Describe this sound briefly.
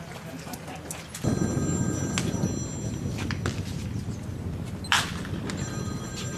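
Baseball field sound during play.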